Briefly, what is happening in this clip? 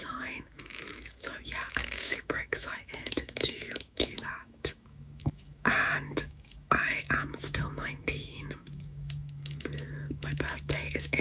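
Whispered talking mixed with quick clicks and taps of long fingernails on handheld beauty items, among them a gold makeup compact.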